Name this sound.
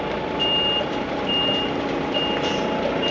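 reversing alarm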